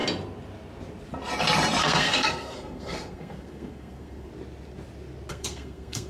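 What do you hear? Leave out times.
Kitchen handling sounds.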